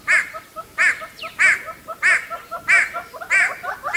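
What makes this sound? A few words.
animal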